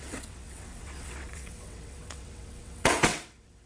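Hands working dry upholstery moss padding onto a chair arm: soft scratchy rustling over a steady low hum. About three seconds in come two sharp, loud knocks close together.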